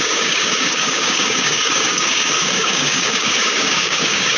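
Rushing stream water running steadily over rocks.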